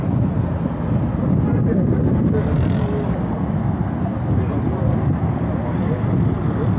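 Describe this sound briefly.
Steady street traffic noise from cars, with indistinct voices in the background.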